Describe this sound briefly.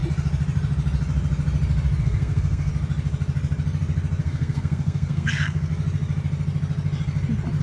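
A motor running steadily with a low, fast, even throb.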